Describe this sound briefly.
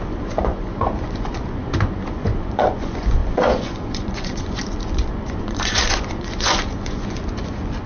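Foil wrapper of a Panini Court Kings basketball card pack being torn open and crinkled. A series of sharp taps and clicks of hands and cards comes first.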